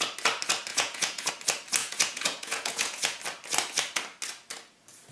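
A deck of tarot cards being shuffled by hand: a fast, even run of card slaps, about five or six a second, that stops about four and a half seconds in, with one more snap of a card just before the end.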